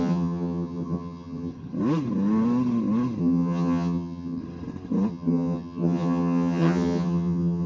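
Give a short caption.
A 2002 Suzuki RM125 with an Eric Gorr 144 big-bore kit: its single-cylinder two-stroke engine and exhaust, heard from the rider's helmet.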